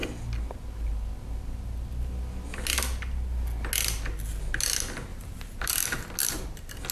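Hand ratchet with a 3/16-inch bit clicking in short bursts, about one stroke a second, as it backs out the bolts of a motorcycle clutch perch mount. The clicking starts about two and a half seconds in.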